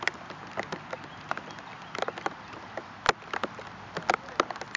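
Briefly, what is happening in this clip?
Rain falling: irregular sharp taps of single drops over a steady hiss.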